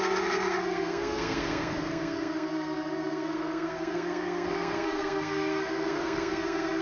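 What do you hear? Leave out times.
Eachine Falcon 250 quadcopter's brushless motors and propellers whining in flight, heard from the camera on board.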